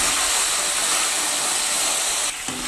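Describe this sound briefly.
Boneless chicken pieces sizzling steadily as they fry in groundnut oil in a metal pan, stirred with a wire spider skimmer, their water still cooking off.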